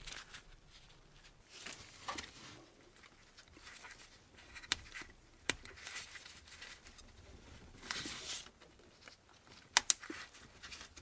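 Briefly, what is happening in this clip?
Handling noises while the Airmatic compressor's small plastic air filter is fitted by hand: irregular rustling of gloved hands and plastic.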